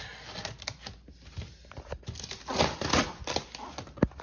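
Corrugated cardboard box being ripped open by hand: irregular tearing and crackling of cardboard and packing tape, loudest a little under three seconds in, with a sharp knock near the end.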